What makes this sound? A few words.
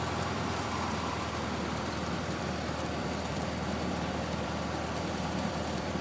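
aircraft engine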